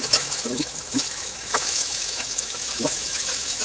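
Spam and hot dog sausage sizzling in a frying pan, with a few short clicks of a spatula against the pan.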